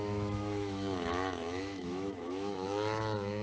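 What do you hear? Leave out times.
Large RC aerobatic airplane (an Extra 330SC model): its engine and propeller run hard, the pitch swinging up and down again and again as the throttle is worked to hold the plane in a nose-up hover.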